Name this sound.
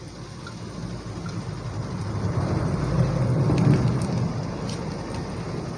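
cookware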